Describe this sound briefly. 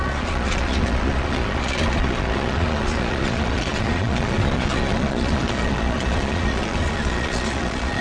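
Ganz articulated tram moving slowly along a depot track with a continuous low rumble.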